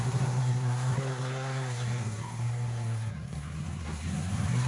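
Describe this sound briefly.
Compact demolition derby cars' engines revving hard and rising and falling in pitch as they push against one another, with several sharp bangs of car bodies colliding.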